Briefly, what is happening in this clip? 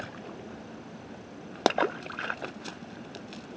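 Fish being picked out of a wet cast net by hand and tossed down.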